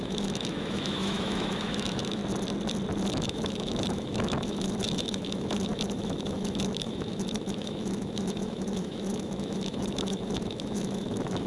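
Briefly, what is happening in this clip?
Loud, steady rush of wind and road noise on the camera microphone of a road bike riding at speed, with a steady low hum underneath.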